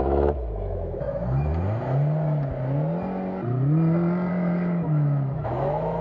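Off-road 4x4 engine revving up and down several times under load as it climbs sandy ground.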